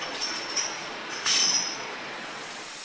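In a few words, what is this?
hand tools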